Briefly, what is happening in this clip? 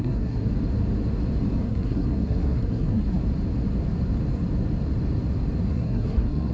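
Steady in-flight cabin noise of an Airbus A320 jet airliner: an even low rumble that does not change.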